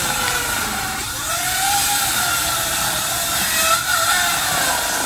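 A motor running with its pitch slowly rising and falling, over a steady hiss.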